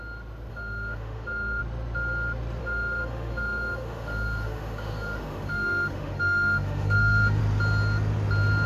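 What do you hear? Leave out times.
Reversing alarm on snow-clearing machinery beeping steadily, over the low running of a diesel engine that swells mid-way.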